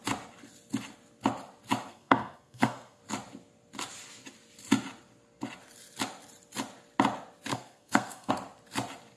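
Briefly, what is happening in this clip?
Chef's knife slicing spring onions on a wooden cutting board.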